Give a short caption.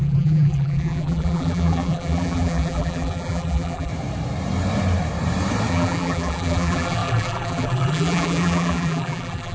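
Off-road vehicle engines labouring and revving on a trail climb, the pitch rising and falling with the throttle.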